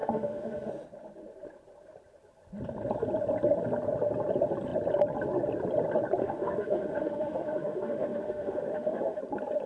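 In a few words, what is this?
underwater noise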